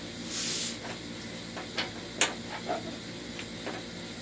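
Small fittings being rummaged through and handled on a workbench: scattered light clicks and knocks, the sharpest about two and a half seconds in, with a short rustle near the start.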